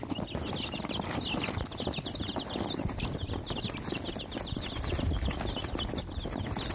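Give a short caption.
A brood of young chicks peeping in a dense, continuous chorus of short high cheeps, with sharp pecking and scratching clicks on newspaper and bursts of fluttering wings.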